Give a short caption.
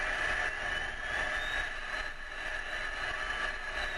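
Steady noise inside an F-16 fighter's cockpit in flight, from the jet engine and the air rushing over the canopy, with a constant high tone and a fainter high whine that drifts up and down in pitch.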